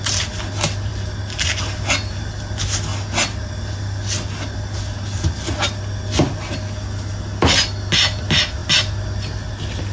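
Chef's knife slicing spring onions on a plastic cutting board: irregular taps of the blade on the board, with a quicker run of cuts about seven and a half seconds in, over a steady low hum.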